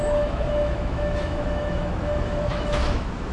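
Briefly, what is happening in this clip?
MBTA Orange Line subway car running between stations, heard from inside the car.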